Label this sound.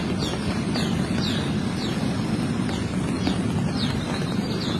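bird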